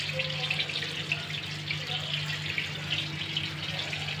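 Batter-coated pakoras deep-frying in hot oil in a steel kadai: a steady crackling sizzle, over a constant low hum.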